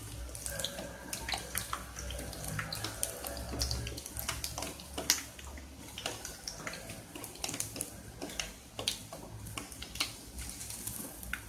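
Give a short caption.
Urad dal bondas deep-frying in hot oil in a kadai: a steady sizzle of bubbling oil with scattered crackles and pops.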